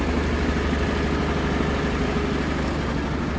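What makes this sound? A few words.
truck engine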